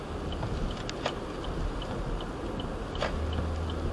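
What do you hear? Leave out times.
Car cabin noise while driving in heavy rain: steady road and engine hum, with rain and the windshield wipers on the glass.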